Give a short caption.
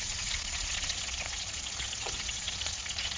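Chicken pieces frying in hot oil in a nonstick pan: a steady sizzle with an occasional faint pop.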